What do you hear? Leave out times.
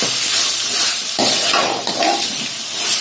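Chicken pieces sizzling in oil and onion-tomato masala in a wide metal kadai while a perforated metal ladle stirs and scrapes them. There are several sharp clacks of the ladle against the pan.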